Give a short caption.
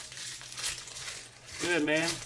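Trading cards being handled and flipped through, with scattered sharp clicks of card edges, and two stretches of crinkling from a card pack's wrapper.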